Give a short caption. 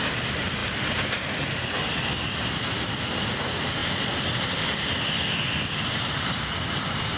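Freight train of covered hopper wagons rolling past: a steady, loud rumble of the wagons, with a faint high wheel squeal that comes and goes.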